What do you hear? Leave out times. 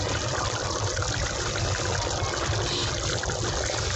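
Chicken karahi curry bubbling steadily at a boil in a large aluminium pot.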